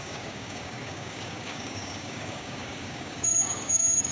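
Steady low rumbling din of a busy street-food shop. About three and a half seconds in, a brief thin high-pitched squeal sounds for about a second.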